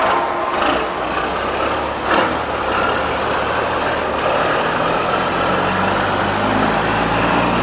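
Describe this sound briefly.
Heavy trucks driving past one after another, diesel engines pulling away and coming closer.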